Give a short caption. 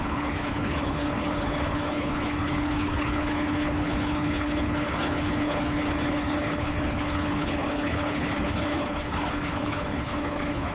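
Keisei 3000 series electric train (Toyo IGBT-VVVF control, TD drive) running at a steady speed, heard from inside the car behind the crew cab: a constant whine from the traction drive over the rumble of wheels on rail.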